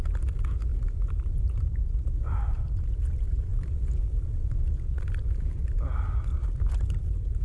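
Steady low rumble of sea water and wind buffeting a camera held just above the waves. A brief faint voice-like sound comes twice, about two and five and a half seconds in.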